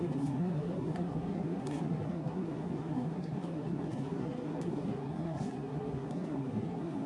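Steady cabin noise inside an Airbus A320 airliner on approach, from a seat beside the wing: the constant low rumble of the twin turbofan engines and the rushing air, holding even throughout.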